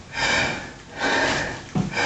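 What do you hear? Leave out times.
A man breathing hard and rhythmically through a set of dumbbell rows.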